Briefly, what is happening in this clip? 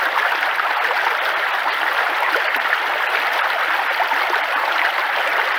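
Shallow stream running steadily over a stony bed, an even burble of flowing water.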